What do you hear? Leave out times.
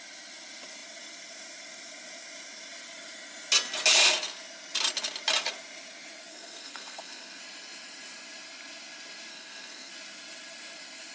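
Steady hiss from a camp stove burner heating a pot of soup.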